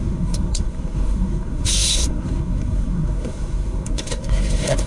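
Handling noise from setting up a JetBoil MiniMo camping stove: a few small clicks under a second in, a brief hissing rush about two seconds in, and light rustling and clicking near the end.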